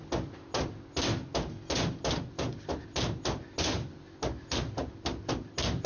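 A fist punching the front of a Coca-Cola vending machine: a rapid, uneven series of loud thuds, about three a second.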